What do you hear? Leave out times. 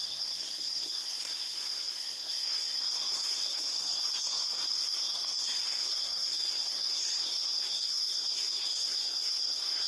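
A steady chorus of insects in the woods, an unbroken high-pitched shrill in two bands.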